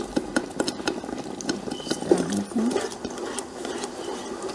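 Blended tomato and pepper sauce cooking in a pot, spattering with many quick pops while a wooden spoon stirs it.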